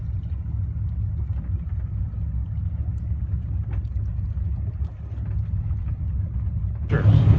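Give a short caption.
A boat's engine running steadily while trolling.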